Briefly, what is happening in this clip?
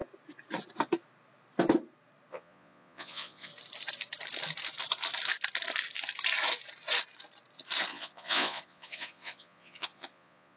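Plastic shrink wrap on a sealed trading-card box being slit with a knife and torn off, crinkling and crackling in three long bursts, with short clicks and taps of handling between.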